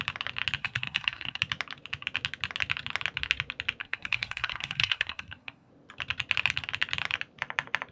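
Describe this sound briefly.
Fast, continuous typing on a Bubble75 mechanical keyboard with Krytox-lubed 43 Studio OPBlack linear switches on a polycarbonate plate and clone GMK Shoko keycaps: a dense run of keystrokes, broken by a few brief pauses.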